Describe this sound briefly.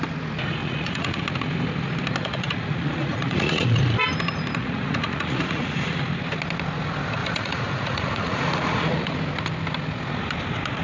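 Hand-pushed carving gouge cutting and scraping through wood, many small crisp cuts, over steady road-traffic noise.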